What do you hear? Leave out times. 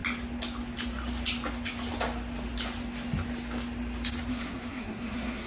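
Close-up eating sounds: wet chewing and small mouth clicks, irregular and ongoing.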